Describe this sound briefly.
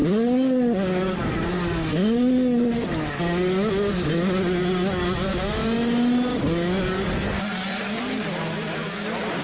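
Motocross bike engine at close range, revving up and falling off again and again as the rider works the throttle around the dirt track.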